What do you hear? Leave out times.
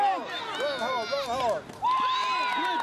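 Many high-pitched children's voices cheering and yelling together, overlapping, during a play in a youth softball game.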